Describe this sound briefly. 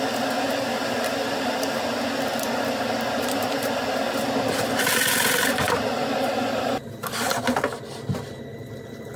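Hot water poured from an electric kettle into a paper instant-noodle cup, amid handling noises.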